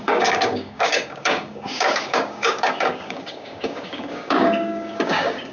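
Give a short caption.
Irregular metal clicks and clinks from a Series 1 Land Rover's handbrake lever and clevis linkage as they are fitted and worked by hand.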